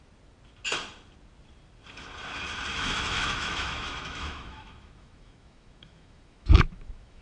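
Sectional overhead garage door being raised by hand: a click about half a second in as it is released, then the panels rattle and roll up along their tracks for about two and a half seconds. A single loud thump follows near the end.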